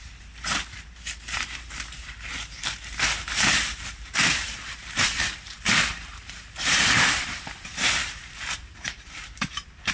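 A hand tool chopping and sweeping through grass and undergrowth: irregular sharp strikes with rustling of leaves and stems, getting louder about three and a half seconds in, with one longer rustle a little past the middle.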